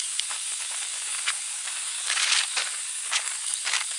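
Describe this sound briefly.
Sped-up time-lapse soundtrack of outdoor antenna work: a steady high hiss with many short scattered clicks and taps.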